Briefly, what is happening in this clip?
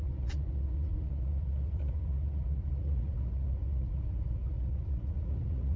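Steady low engine drone and road rumble heard from inside a truck's cab at highway cruising speed.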